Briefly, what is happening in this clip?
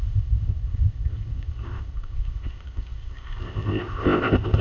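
Fast tidal current rushing and gurgling past a sit-on-top kayak's hull and around a foot dipped in the water, with several sharp knocks scattered through.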